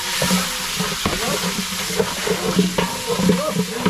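Hands mixing chopped raw pork in a plastic basin, a wet stirring, squishing sound with a few light knocks, over a steady hiss.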